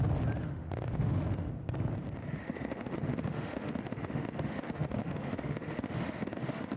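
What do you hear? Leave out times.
Aerial fireworks bursting in a dense barrage.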